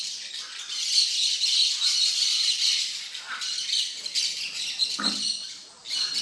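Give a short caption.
A large mixed flock of parakeets and parrots calling together at a clay lick.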